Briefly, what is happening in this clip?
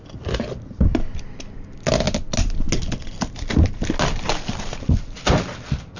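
Plastic shrink-wrap being torn and peeled off a cardboard trading-card box: crinkling and crackling with sharp snaps. A few light clicks come first.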